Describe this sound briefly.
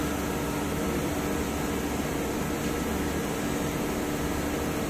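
CNC router spindle running steadily while a small end mill cuts an aluminium plate, a constant machine hum and hiss.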